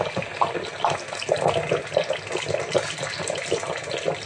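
Pots of meat stew and ewedu simmering on the stove: faint, irregular bubbling with many small pops.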